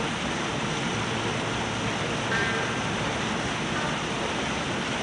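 Steady rush of flowing water in a concrete ditch, with a few faint short chirps above it.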